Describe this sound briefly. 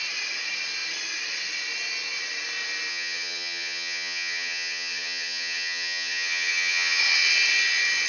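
Small coaxial-rotor toy RC helicopter in flight: a steady, high-pitched whine of its little motors and spinning rotors, wavering in pitch.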